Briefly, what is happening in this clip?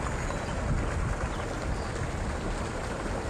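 Public fountain's water splashing steadily into its basin.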